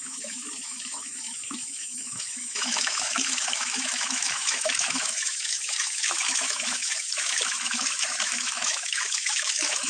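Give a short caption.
Spring water pouring from a bamboo spout and splashing over hands being washed, a steady splashing hiss.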